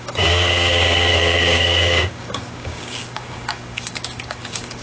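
Perio Star electric sharpener's motor running briefly with a steady hum, spinning its freshly lubricated stone; it starts about half a second in and stops after about two seconds, followed by a few light clicks.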